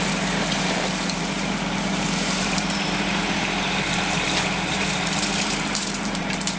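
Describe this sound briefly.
Bobcat mini excavator's diesel engine running steadily, with the bucket digging into a gravel driveway.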